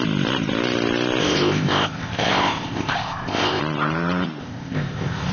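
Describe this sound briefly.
Dirt bike engine revving hard as it pulls away carrying two riders, its pitch rising and falling again and again as it goes through the gears, growing fainter as it climbs away up the hill.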